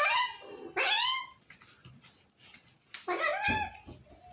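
Young cat with a broken hind leg meowing loudly three times while the leg is being bandaged into a cast, calls of protest or distress at being handled.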